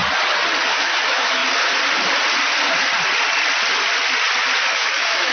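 Large audience applauding, a dense, steady clapping that keeps an even level throughout.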